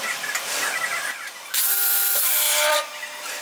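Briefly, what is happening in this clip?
Felder K500S table saw running.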